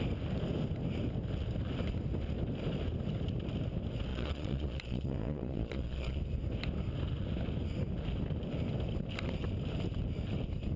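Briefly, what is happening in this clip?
Steady wind buffeting on a GoPro's microphone, mixed with the rumble and rattle of a downhill mountain bike riding fast over a dirt trail. Sharp clicks and knocks are scattered throughout.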